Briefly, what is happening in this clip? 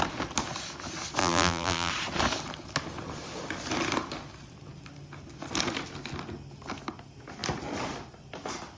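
Plastic potting-mix bag crinkling and rustling as it is handled.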